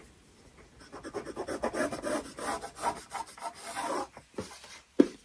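Pencil scratching along a ruler as a diagonal line is drawn corner to corner on a small fabric square, for about three seconds. Then two short knocks, the second sharper and louder.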